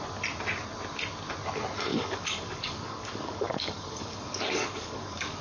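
Close-up mouth sounds of eating stewed beef rib meat: wet chewing and lip smacks at irregular intervals, the loudest and longest about four and a half seconds in.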